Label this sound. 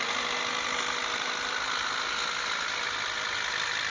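tractor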